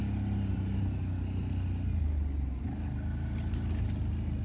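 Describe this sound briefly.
CFMoto CFORCE ATV engine running at low cruising speed on a dirt track.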